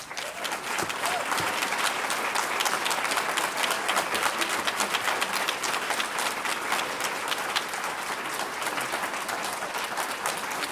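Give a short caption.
Audience applauding.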